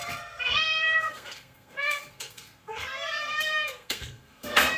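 Domestic cats meowing: four drawn-out meows in a row, the second one short, from cats waiting to be fed.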